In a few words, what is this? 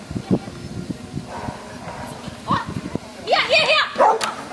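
dog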